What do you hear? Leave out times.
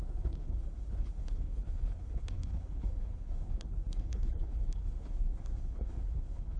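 Car creeping along at walking pace, heard from inside the cabin: a steady low rumble of engine and tyres, with a few faint, irregular clicks.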